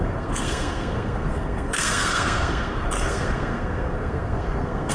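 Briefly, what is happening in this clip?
Sharp cracks from a ceremonial honor guard's rifle-and-boot drill on a stone floor: about five strikes.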